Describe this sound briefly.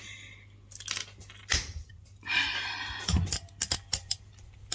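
Handling noise.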